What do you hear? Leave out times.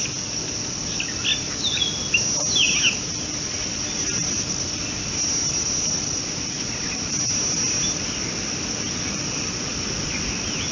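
A steady, high-pitched drone of insects.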